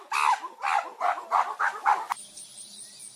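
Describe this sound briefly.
A run of wild animal calls.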